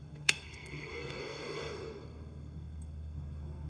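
A single sharp click about half a second in as the power switch of a Whistler power inverter is pressed to turn it on, followed by a soft whir that swells and fades over about a second, over a faint steady low hum.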